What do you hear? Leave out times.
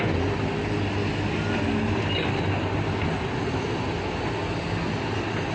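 Diesel engines of Caterpillar hydraulic excavators and dump trucks running steadily. Occasional sharp clanks and knocks come as the excavator buckets load soil into the trucks' steel beds.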